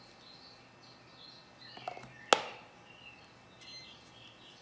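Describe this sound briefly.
Small birds chirping lightly and repeatedly in the background.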